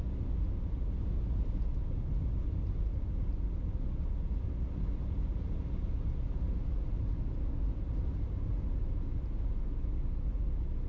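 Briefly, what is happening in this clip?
Steady low rumble of a car driving along the road, its tyre and engine noise heard from inside the cabin.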